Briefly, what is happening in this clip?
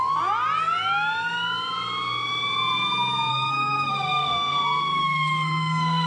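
Fire trucks' diesel engines running as they pull out of the station.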